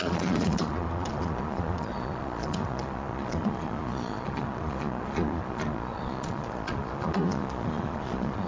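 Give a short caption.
Hand screwdriver backing screws out of a microwave's steel outer case: scattered small ticks and scrapes.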